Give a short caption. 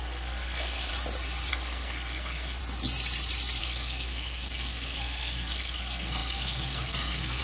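Kitchen tap running into a stainless steel bowl of red lentils while a hand swishes them through the water, rinsing the lentils.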